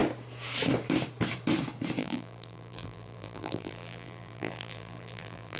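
A cluster of sharp plastic clicks and knocks in the first two seconds or so, then a few faint taps, as a plastic protein shaker cup and its lid are handled. A steady low hum runs underneath.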